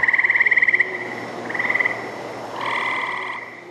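Frog trilling: three short pulsed trills, each under a second long, with a fourth starting at the end, over a faint steady low hum.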